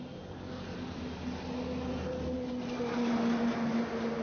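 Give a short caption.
Road traffic passing close by: engine and tyre noise swells and fades several times.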